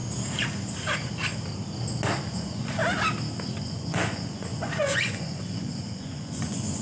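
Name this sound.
crickets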